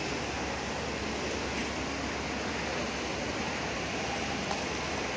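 Steady, even background noise of a busy open-air space, with no single clear source, and a small click about four seconds in.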